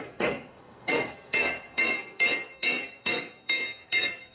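Hand hammer striking a hot railroad spike on the anvil, about two and a half blows a second with a brief pause about a second in, each blow leaving the anvil ringing. The end of the spike is being drawn out into a narrower taper for the hook.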